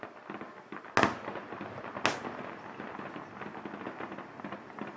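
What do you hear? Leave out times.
Distant aerial fireworks display: a continuous rattle of crackling bursts.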